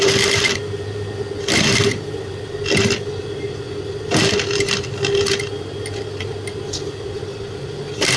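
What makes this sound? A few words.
sewing machine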